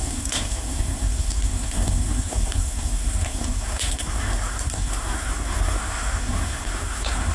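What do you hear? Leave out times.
Burning firewood crackling: scattered sharp pops and snaps.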